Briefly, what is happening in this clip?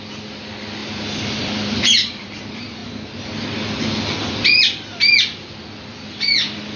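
Indian ringneck parakeets calling: several bouts of quick repeated calls.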